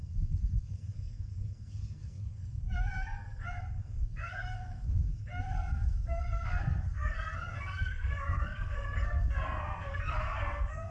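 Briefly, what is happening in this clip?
A pack of beagles baying as they run a rabbit's trail.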